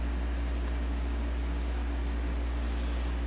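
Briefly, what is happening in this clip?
Steady low hum with a stack of evenly spaced overtones and a constant hiss over it, unchanging throughout.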